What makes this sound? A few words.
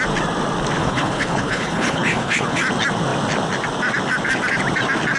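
waterfowl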